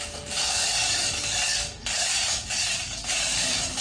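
Manual chain hoist being pulled by hand to shift a heavy marine engine: the chain rattles through the block and the ratchet clicks, in a run of pulls with short breaks between them.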